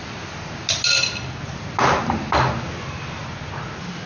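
A metal spoon clinking against a metal cake tin full of batter: a quick cluster of ringing clinks, then two sharper knocks about half a second apart.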